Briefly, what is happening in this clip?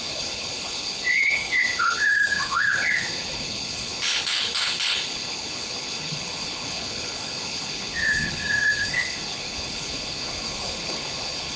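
White-rumped shama singing short, clear whistled phrases in five bursts, over a steady high-pitched hiss.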